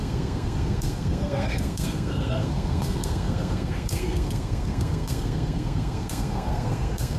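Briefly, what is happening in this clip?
A shuttlecock is kicked back and forth in a đá cầu rally.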